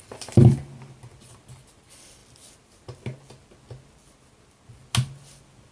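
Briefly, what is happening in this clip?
A few sharp clicks and knocks from handling.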